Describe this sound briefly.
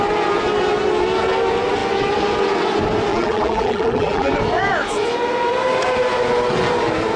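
Dirt-track race car engines running laps. Their pitch rises and falls in long waves as the cars accelerate down the straights and lift for the turns.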